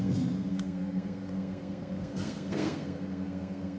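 Steady hum of food-processing machinery in a tofu production room, with a short rushing noise about two and a half seconds in.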